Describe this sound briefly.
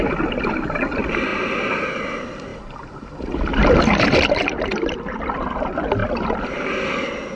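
Scuba diver breathing through an Aqualung Titan regulator underwater.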